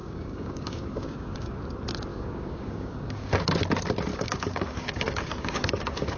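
A steady low rumble. About three and a half seconds in, a dense crackle of splashing and handling sets in as a hand works in the water beside the kayak and tugs at the gill net.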